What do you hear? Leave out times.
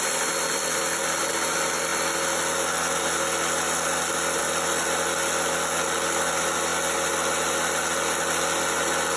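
Ninja countertop blender motor running at full speed, grinding rolled oats into powder. It starts abruptly and runs steadily.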